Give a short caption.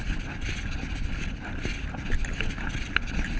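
Wind rumble on the microphone and steady movement noise from a camera carried along a trail, with many small scattered clicks and crunches.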